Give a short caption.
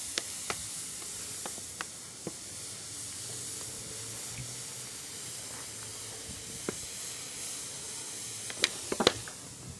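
Water hissing and sizzling as it is poured onto a concrete slab heated at the focus of a solar concentrator, turning to steam on contact. Scattered sharp crackles come through the steady hiss.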